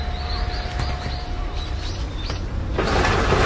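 A small bird chirping outdoors, a quick run of short rising calls, with a faint steady hum beneath; near the end about a second of rustling hiss.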